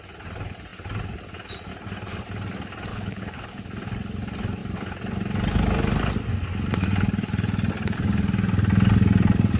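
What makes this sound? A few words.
vehicle engine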